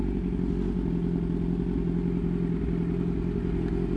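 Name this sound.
motorcycle engine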